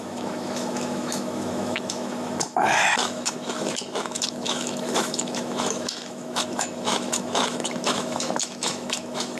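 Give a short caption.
Two people eating close to the microphone: chewing and crunching, with frequent small clicks of chopsticks against bowls and dishes.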